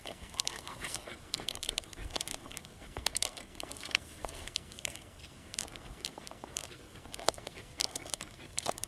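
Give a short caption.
A German Shepherd gnawing a large bone.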